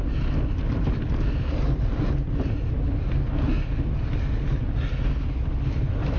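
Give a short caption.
Steady wind rumble on a GoPro action camera's microphone as a mountain bike is ridden, with frequent short clicks and rattles from the bike over rough ground.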